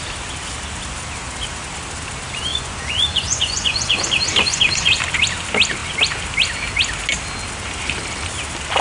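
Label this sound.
bird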